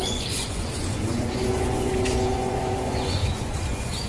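Short bird chirps over a low, steady rumble, with a steady hum that starts about a second in and stops a little past three seconds.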